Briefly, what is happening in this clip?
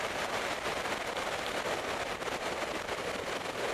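Motorcycle ridden at speed on a road.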